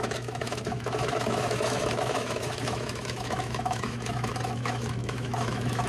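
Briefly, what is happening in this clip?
Ice dispenser running, cubes clattering rapidly down the chute into a plastic pan over a steady low hum.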